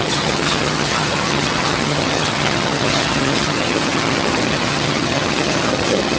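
Loud, steady rushing hiss from a restaurant karahi cooking range, with many gas burners flaming under rows of woks.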